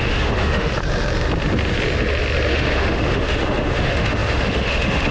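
Suzuki SV650 motorcycle riding at around 50 km/h, its V-twin engine running off the throttle under heavy wind noise on a helmet intercom microphone. Faint knocks from the bumpy, patched road surface come through now and then.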